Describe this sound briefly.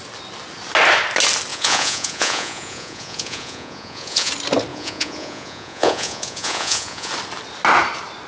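Hatchet chopping a small log on a wooden chopping block.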